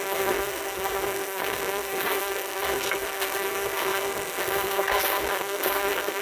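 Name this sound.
footsteps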